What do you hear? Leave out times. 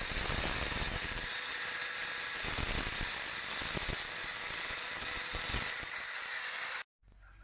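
Angle grinder with a thin cut-off disc cutting through a painted sheet-metal roof fascia, running steadily with a high whine and hiss.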